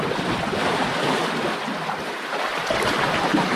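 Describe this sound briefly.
Sea water lapping and sloshing against the hull of a small outrigger canoe, rising and easing in uneven swells.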